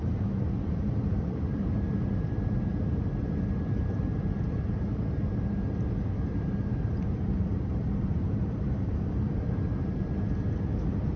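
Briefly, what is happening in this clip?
Steady cabin roar of an Airbus A319 on final approach, heard from a seat beside the wing: CFM56 turbofans at approach thrust and rushing airflow, deep and even, with a faint high whine that comes and goes.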